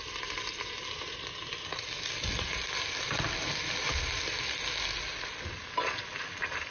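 Beef cubes frying with a steady sizzle in a stainless steel pot as sliced onions and peppers are added and stirred in with a slotted spoon, which knocks and scrapes against the pot, sharply once about five and a half seconds in.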